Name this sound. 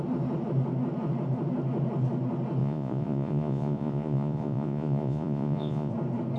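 diesel engine starter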